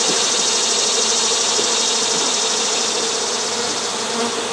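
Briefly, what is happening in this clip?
Many honeybees flying around an open hive, buzzing in a steady drone.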